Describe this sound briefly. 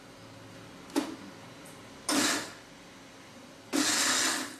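Electric mixer grinder (mixie) pulsed in short bursts to chop blanched spinach and green chilies.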